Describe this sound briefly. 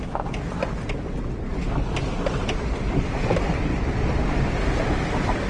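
Jeep Grand Cherokee WJ heard from inside the cabin while it drives a rough, muddy trail: a steady rumble of engine and tires with frequent knocks and rattles as the body and suspension go over bumps.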